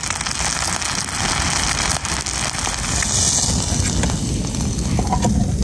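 Bacon, sausages and eggs frying in a pan, sizzling steadily with scattered pops and crackles; the sizzle eases a little about three and a half seconds in.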